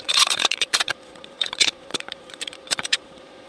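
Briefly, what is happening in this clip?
Scattered light clicks and metallic taps from tools and parts being handled, over a faint steady hum.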